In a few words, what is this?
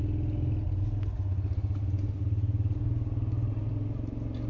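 engine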